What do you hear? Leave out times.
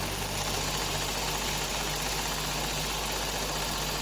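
Miniature brass oscillating-cylinder steam engine running fast on steam from its small vertical boiler, with a steady mechanical hiss and clatter.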